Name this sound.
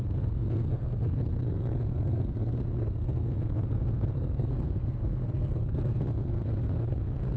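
rumble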